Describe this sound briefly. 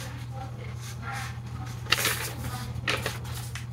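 Paper instruction leaflet rustling as it is handled and unfolded: quiet.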